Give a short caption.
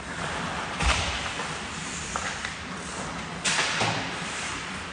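Ice hockey play in an arena rink.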